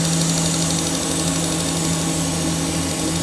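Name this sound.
sewing machine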